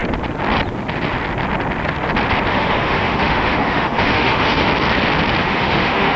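Steady wind noise rushing over a camera's microphone while cycling, the mic's pinhole taped over to cut the wind.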